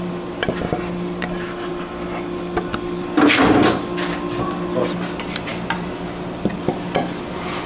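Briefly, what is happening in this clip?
Ingredients going into a stainless-steel dough-mixer bowl: scattered knocks and clinks with one loud knock early on.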